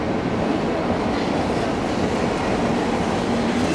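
Shinkansen 300 series electric train running slowly on its arrival: a steady rumble of steel wheels on the rails.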